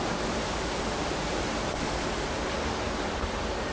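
Steady, even hiss of air from the glass dome's climate-control units, with one short faint click about two seconds in.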